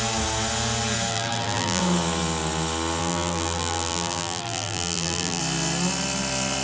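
Gasoline chainsaw running as it cuts into an elm trunk; the engine's pitch wavers and sags about four and a half seconds in, then climbs again.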